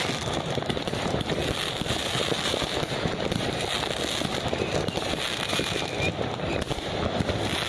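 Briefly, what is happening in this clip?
Dense New Year's Eve fireworks: many rockets and firecrackers bursting and crackling without pause, one bang overlapping the next.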